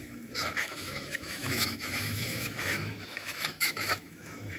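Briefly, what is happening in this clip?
Plastic bucket and plastic feeder tray knocking, clicking and rubbing against each other as they are handled and tilted, with repeated low sounds from an animal behind.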